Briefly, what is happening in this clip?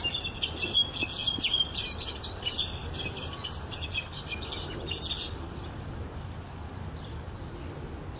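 European goldfinch singing.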